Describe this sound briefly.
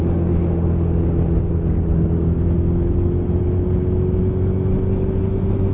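Motorcycle engine running at a steady cruise with wind rushing over the microphone while riding.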